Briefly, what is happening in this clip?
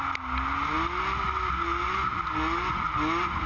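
BMW S54B32 3.2-litre straight-six revving hard, its revs rising and falling constantly with the throttle, while the tyres squeal without a break through a long smoky slide.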